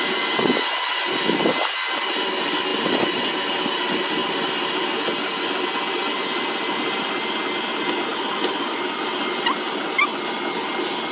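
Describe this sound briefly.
Battery-powered electric winch running steadily with a faint whine, hauling a timber drawbridge door on its cable through pulleys.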